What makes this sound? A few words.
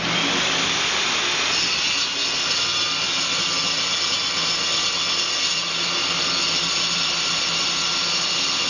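circular saw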